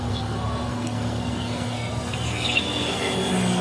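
Twin brushless outrunner motors and propellers of an electric RC P-38 park-flyer whining in flight. The whine wavers in pitch and gets louder near the end as the plane comes closer, over a low rumble, with a single click about three seconds in.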